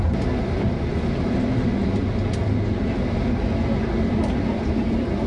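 Steady engine hum and road rumble heard from inside a moving vehicle.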